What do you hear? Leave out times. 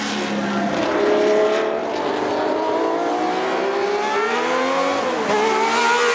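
1972 Tecno PA123/3 Formula 1 car's 3-litre Pederzani flat-twelve engine at high revs on track. The pitch climbs and drops again and again as it accelerates and lifts through the corners.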